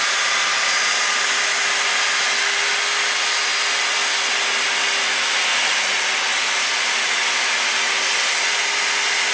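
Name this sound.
circular saw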